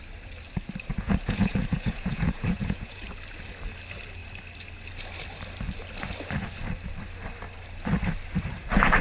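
Kayak on a river: paddle strokes splashing and water gurgling around the boat, in uneven bursts, loudest about eight and a half seconds in.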